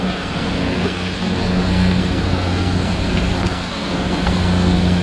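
Steady rushing of a waterfall and the water running over the stony path, with a steady low hum underneath. It swells somewhat, dips about three and a half seconds in, then swells again.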